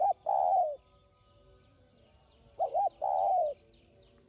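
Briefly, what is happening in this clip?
Spotted dove cooing.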